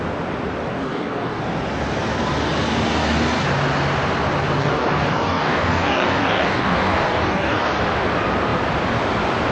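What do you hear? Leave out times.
Steady city traffic and road noise: car engine hum and tyre noise, with a low engine drone that shifts in pitch now and then.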